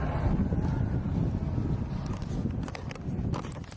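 Wind rumbling on a handheld camera's microphone, with handling noise as the camera is carried. A few sharp clicks come in the second half.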